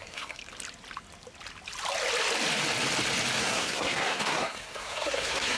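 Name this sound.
water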